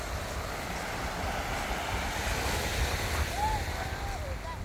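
Small waves washing onto a sandy beach, with wind rumbling on the microphone. Faint distant voices come through about halfway through.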